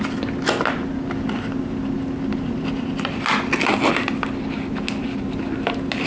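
Foil pouch of a test kit crinkling and crackling in the hands in short scattered bursts as a small test strip is worked out of it.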